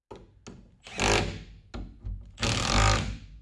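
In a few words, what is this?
impact wrench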